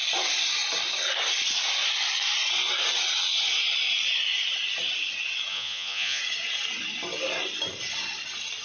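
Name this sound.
frying fish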